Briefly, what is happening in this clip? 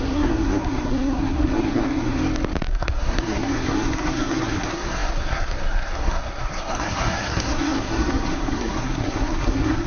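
A 100cc motorcycle being ridden: a steady engine hum under a broad rush of wind and road noise.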